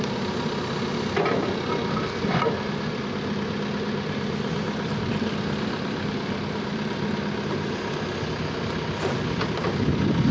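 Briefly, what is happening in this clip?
Fermec 860 backhoe loader's diesel engine running as the machine drives and turns, its pitch rising and falling.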